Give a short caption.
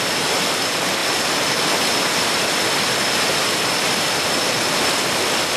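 Steady rushing of a forest stream, with a thin, steady high-pitched whine over it.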